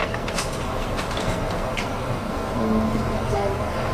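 A steady low mechanical hum, with a few light clicks and crackles of a plastic vinegar bottle being handled and its cap twisted off.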